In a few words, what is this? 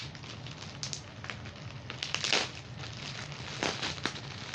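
plastic bag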